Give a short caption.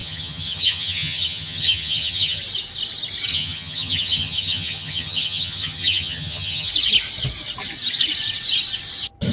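Many birds chirping in quick, overlapping calls.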